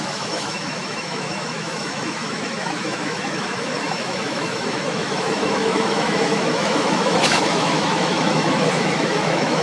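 Steady rushing noise of vehicle traffic on a nearby road, growing louder about halfway through, with one short click about two-thirds of the way in.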